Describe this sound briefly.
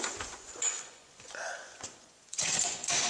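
The metal collapsible scissor gate and wire-mesh doors of an old cage elevator being worked by hand: rattling and clanking with sharp knocks, in two bouts with a short lull between.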